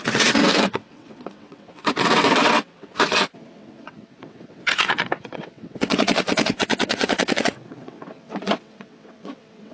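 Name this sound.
cordless drill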